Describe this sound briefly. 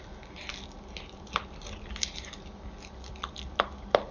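A spatula stirring and scraping powdered sugar and lemon juice in a glass bowl, mixing a thick lemon glaze.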